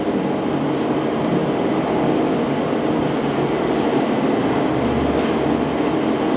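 Hydrogen inhalation machine (an electrolysis hydrogen generator with a bubbling water chamber) running with a steady mechanical hum.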